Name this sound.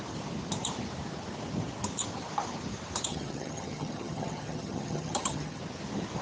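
mouse click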